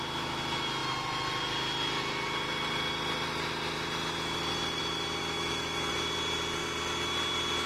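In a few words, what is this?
truck engine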